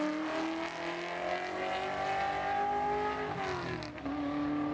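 Fox-body Mustang street car accelerating hard down the drag strip: the engine note climbs through a gear, drops at an upshift about three and a half seconds in, then holds steady.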